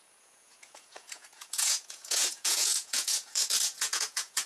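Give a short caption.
Scissors cutting polystyrene foam plate.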